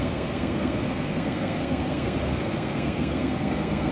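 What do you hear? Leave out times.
NSB Class 69 electric multiple unit pulling out: a steady rumble of wheels and running gear.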